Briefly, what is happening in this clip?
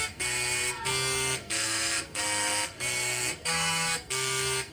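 Arduino-interrupted slayer exciter Tesla coil playing a tune.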